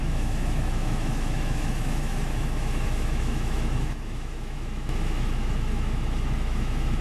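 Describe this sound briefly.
JCB 116D single-drum road roller's diesel engine running steadily with a deep low rumble as the machine drives along.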